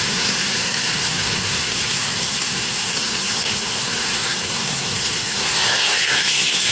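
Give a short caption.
Beef keema sizzling in oil in a wok as whisked yogurt is poured in and stirred through with a silicone spatula.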